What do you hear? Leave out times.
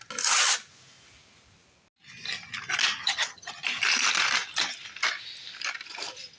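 Metal wristwatches and their link bracelets clinking and jangling against each other as a hand rummages through them in a cardboard box. After a short pause, a handful of bangles jingles and clinks as a hand stirs them around in a box.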